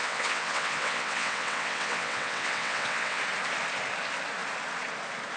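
Audience applauding, an even clatter of many hands clapping that eases off slightly toward the end.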